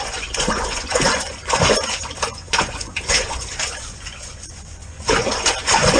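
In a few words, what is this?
water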